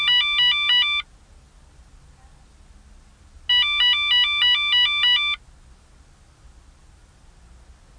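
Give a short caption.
Valentine One radar detector sounding its laser alert.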